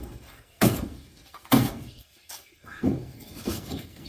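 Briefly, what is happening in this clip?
Blade chopping into the wood of a fallen tree.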